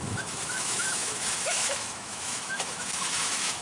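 Puppies giving a handful of short, high squeaks, over a steady rustling of grass and handling noise.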